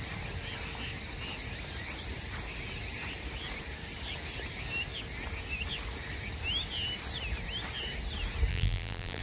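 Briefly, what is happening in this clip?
A steady, high-pitched chorus of crickets and other insects in the grass.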